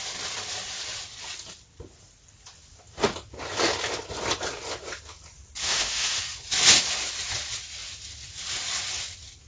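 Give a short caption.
Plastic bags crinkling and rustling as clothes are handled and packed into a cardboard box.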